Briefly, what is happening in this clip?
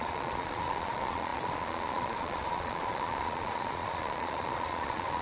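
Waterfall's steady rush of falling water, a continuous even hiss without breaks.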